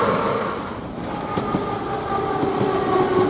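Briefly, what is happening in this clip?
Metro train's traction motors whining over the rumble of its wheels on the rails.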